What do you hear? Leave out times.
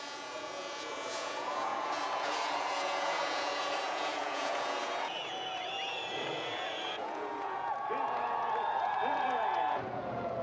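Formula 1 car engines running and passing, their pitch sweeping up and down, in a run of cut-together archive clips with crowd noise and voices.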